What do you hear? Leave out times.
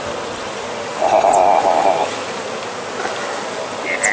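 Honey bees buzzing around the hives: a steady faint hum.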